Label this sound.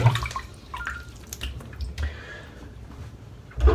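face rinsing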